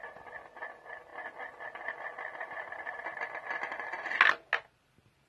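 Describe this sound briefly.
Hanayama Thrill Bomb toy running.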